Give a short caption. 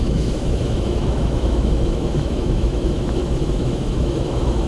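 Steady low rumble of wind on the microphone.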